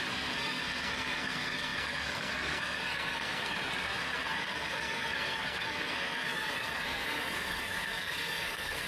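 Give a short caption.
Band sawmill cutting a teak log: the saw runs steadily as the blade goes through the wood, with a steady high whine over the machine noise.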